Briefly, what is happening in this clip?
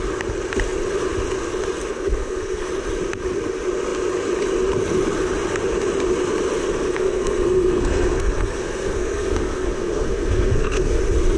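Steady rush of whitewater rapids on a high-running creek, heard from a kayak paddling through them.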